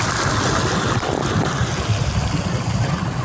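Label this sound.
fountain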